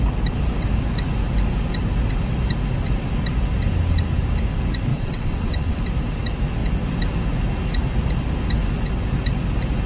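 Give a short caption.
Low steady rumble of a loaded semi truck's diesel engine and road noise heard inside the cab.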